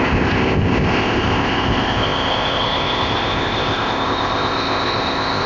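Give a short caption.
Train moving slowly, with a low rumble and a high whine that climbs steadily in pitch.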